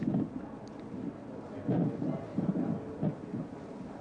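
Handheld fetal Doppler's speaker giving low, irregular whooshes and scrapes as the probe moves over the belly, with no fetal heartbeat picked up.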